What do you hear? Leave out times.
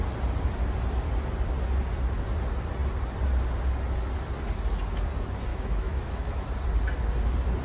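Crickets chirping in a steady high trill that pulses in places, over a low background rumble.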